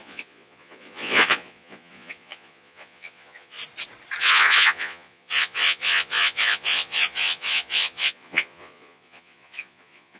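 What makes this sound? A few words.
rubbing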